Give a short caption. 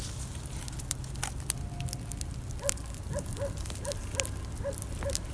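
Small wood campfire crackling with sharp pops under a steady low rumble.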